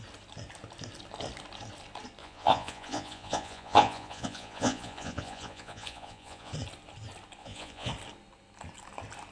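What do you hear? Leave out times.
Samoyed eating chicken and rice in broth from a bowl: wet chewing and mouth smacks, with scattered sharp clicks.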